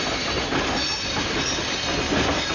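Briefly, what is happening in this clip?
Railway wagons rolling past at close range: a steady rush of steel wheels with repeated clacking over rail joints and thin, high-pitched wheel squeal.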